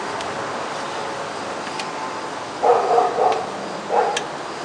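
Two short, loud vocal calls: the first about three seconds in, a shorter one about a second later.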